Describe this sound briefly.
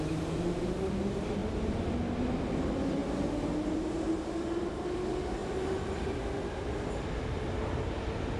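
Moscow Metro trains. First a train pulls out, its electric traction motors whining up in pitch as it gathers speed.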